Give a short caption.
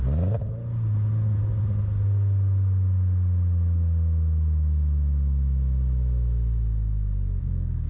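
Exhaust note of a 2022 Subaru BRZ's flat-four through its HKS Spec L exhaust, heard right at the tailpipe while driving.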